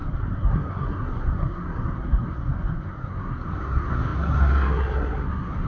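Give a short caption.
Riding a motorcycle on a wet road: a steady rumble of engine and wind on the microphone.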